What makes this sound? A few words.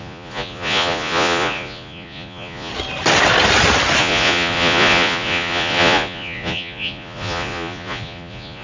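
banana plant rustling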